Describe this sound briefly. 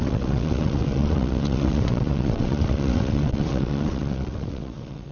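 A motor engine running steadily, with wind buffeting the microphone.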